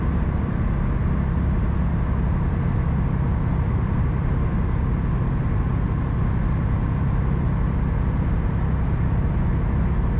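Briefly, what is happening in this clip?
Steady low drone of a truck's engine and tyres on the road, heard from inside the cab while cruising.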